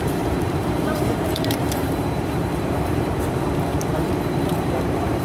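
Steady low background rumble in a large hall, with a quick run of sharp clicks about one and a half seconds in.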